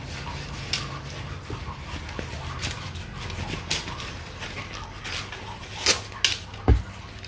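Scattered light clicks and knocks of gear being handled, with a few louder knocks near the end, over a low hum that fades out about halfway through.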